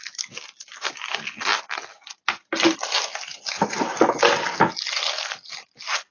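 Thin plastic wrapping crinkling and tearing as it is peeled off a wooden jigsaw puzzle board, in irregular crackles that are thickest in the middle.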